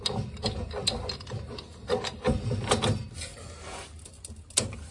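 Steel pipe wrench working the gas piping at a boiler's gas valve: irregular metallic clicks and scrapes of the wrench jaws on the pipe, busiest about halfway through.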